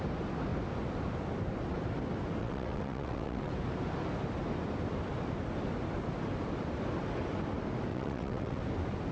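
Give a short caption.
Rough ocean surf breaking and washing over a rocky shore, with strong wind buffeting the microphone: a steady, loud rush throughout.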